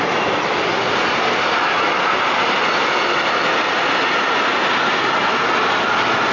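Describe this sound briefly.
A class 189 (Siemens ES 64 F4) electric locomotive approaches and passes at speed. Its whine falls in pitch as it goes by. A long intermodal freight train of container and trailer wagons follows, rolling past with steady, loud wheel-on-rail noise.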